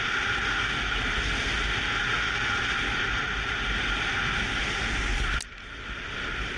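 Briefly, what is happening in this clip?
Steady rush of wind buffeting the microphone during a fast speedriding descent, mixed with skis running over snow.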